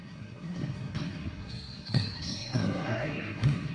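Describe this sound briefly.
Basketball bouncing on a wooden gym floor in a run of sharp, irregular thuds, with sneakers squeaking briefly on the boards.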